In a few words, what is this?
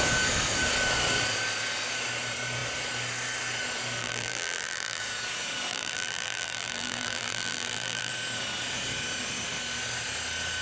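machine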